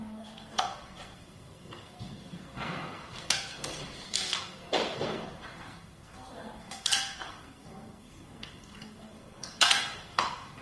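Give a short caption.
Small bolts and a 3D-printed plastic board being handled on a workbench: scattered light clicks, taps and short scrapes as the bolts go through the servo's mounting holes.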